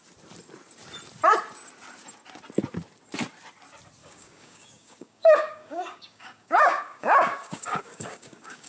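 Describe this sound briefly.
German shepherd barking.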